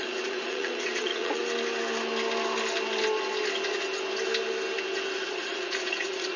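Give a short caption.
Water running steadily in a small tiled bathroom, with a steady hum in it and scattered sharp clicks as the shower heater's clogged inlet filter screen is handled and cleaned.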